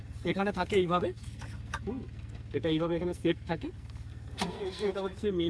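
Diesel engine of a Kubota combine harvester idling with a steady low drone, under a man's talk.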